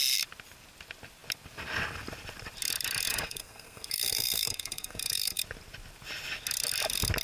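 Fly reel's ratchet buzzing in several bursts of about a second as a hooked salmon is played, with a low thump about seven seconds in.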